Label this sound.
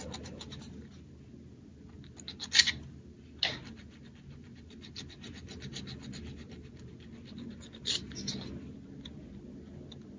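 nail file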